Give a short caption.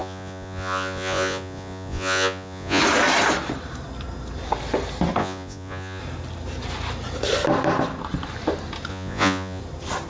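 Intermittent scraping and rubbing on a wooden cutting board, with light knocks, as chopped onion and garlic are pushed off it into a plastic tub and the board is shifted on the wooden benchtop.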